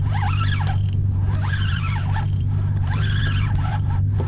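Spinning reel cranked in strokes while fighting a fish: a gear whirr that rises and falls in pitch with each burst of cranking, about once every second and a bit, over a steady low hum.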